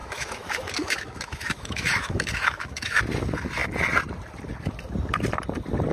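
Metal hand trowel digging into wet, rocky gravel and tipping it into a plastic gold pan: an irregular run of gritty scrapes and short knocks of metal on stone.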